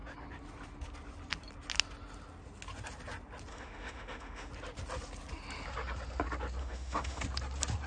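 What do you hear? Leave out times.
A dog panting steadily, winded from running, with a few short sharp clicks.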